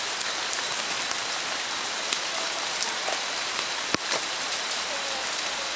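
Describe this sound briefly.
Steady rain falling on rainforest foliage and a gravel path.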